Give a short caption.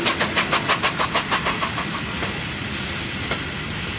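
A steam locomotive working hard as it pulls away, rhythmic exhaust beats over a steady hiss of escaping steam.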